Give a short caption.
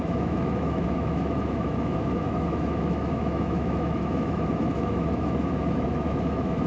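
Cabin noise of an Airbus A321 in flight, heard from a window seat.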